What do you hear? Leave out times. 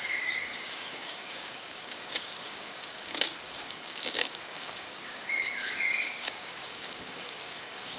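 Knife carving a green wood stick: scattered sharp clicks and scrapes as the blade cuts.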